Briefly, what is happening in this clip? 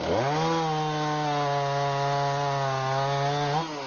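Two-stroke chainsaw idling.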